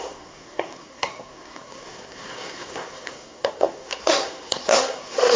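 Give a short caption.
Kitchen handling sounds of a wooden spoon and a plastic food-storage container: scattered light knocks and scrapes as seasoning is spread over stacked perilla leaves.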